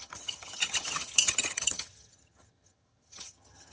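Plastic crinkling and rustling as jewelry is handled, with a few light clicks, for about two seconds. Then a short pause and a brief rustle near the end.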